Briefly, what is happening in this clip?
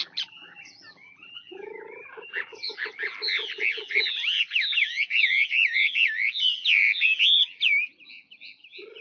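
Chinese hwamei (Garrulax canorus) singing loudly in three long bursts of fast warbling and trilled notes.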